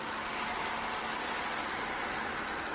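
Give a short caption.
Steady road and engine noise of a car driving on a highway, heard from inside the cabin.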